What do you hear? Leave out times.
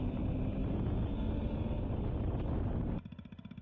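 Segway GoKart Pro 2's engine-sound speaker playing a simulated engine note whose pitch steps up and down with the throttle.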